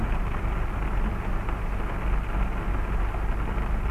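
Steady rain and road noise inside a moving car in a rainstorm: rain on the car and tyres hissing on the wet road over a deep, even rumble.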